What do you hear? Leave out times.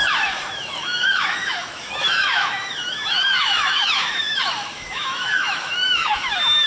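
A chorus of many animals calling at once: short, high cries that rise and fall in pitch, overlapping one another throughout.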